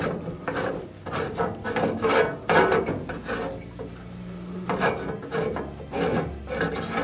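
Steel auger of a Traeger pellet grill being twisted and drawn by hand out of its auger tube, scraping and grinding through compacted wood-pellet dust, with loose pellets rattling onto the metal pan. The sound comes in a run of rough scraping strokes that ease off briefly about three and a half seconds in. It is the sound of an auger jam being cleared: pellets swollen by moisture have packed into dust and locked the auger.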